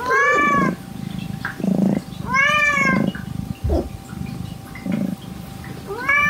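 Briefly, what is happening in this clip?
Domestic cats meowing repeatedly to beg for food.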